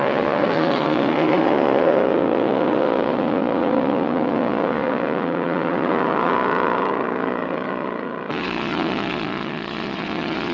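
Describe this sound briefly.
Motorcycle engine running and repeatedly revving up and easing off as the bike is ridden over rough ground.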